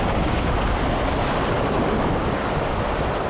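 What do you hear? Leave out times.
Steady wind buffeting the microphone over surf washing against the jetty.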